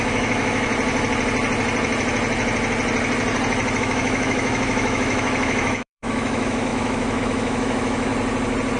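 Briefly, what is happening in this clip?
Piston air compressors driven by electric motors, running with a loud, steady mechanical clatter and hum.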